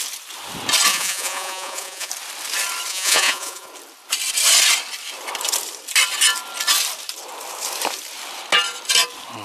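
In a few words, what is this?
shovel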